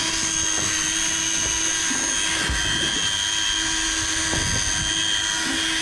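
Daiwa Tanacom 1000 electric fishing reel's motor whining steadily, a high whine that swells and eases a little as it winds line in under heavy load from a big fish on the line.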